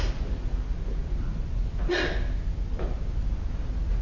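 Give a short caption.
A woman's breathy sobs and sniffs, heard as short catching breaths.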